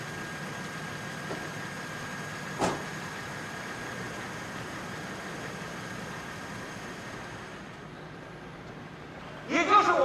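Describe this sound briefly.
A car pulling up and its engine running at idle.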